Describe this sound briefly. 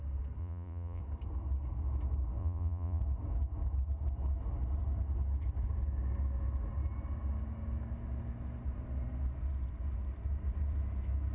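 A race car's engine and road noise at speed on a circuit, heard from inside the car as a heavy low rumble.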